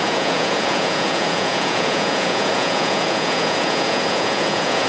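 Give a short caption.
Helicopter in flight heard from inside the cabin: loud, steady engine and rotor noise with several constant whining tones over a dense rushing hiss.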